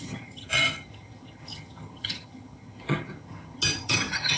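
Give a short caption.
Knives and forks clinking and scraping on dinner plates as people eat: irregular clusters of sharp clicks, some with a short ring.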